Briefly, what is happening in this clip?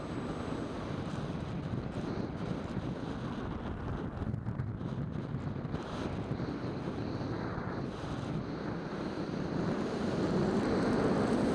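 Wind rushing over the microphone of a keychain 808 camera mounted on an EasyStar 2 foam RC plane in flight.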